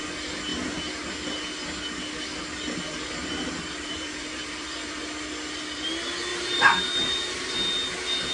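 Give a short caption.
Electric hand mixer whirring steadily as it beats egg whites while hot sugar syrup is drizzled in.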